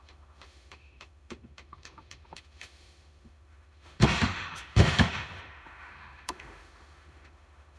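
Two loud gunshots about a second apart, echoing in an indoor range, with light metallic clicks of the revolver being handled before them and one sharp click after.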